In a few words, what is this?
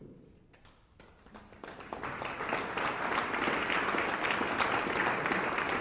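applause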